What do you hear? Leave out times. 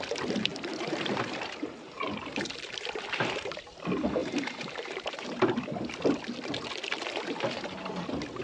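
Seawater lapping and sloshing against the side of a small boat's hull, in uneven swells of splashing.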